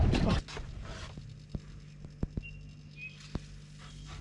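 Wind rushing over the microphone on a fast-moving boat, cut off abruptly about half a second in. Then a quiet steady low hum, broken by a few sharp clicks and two short high chirps.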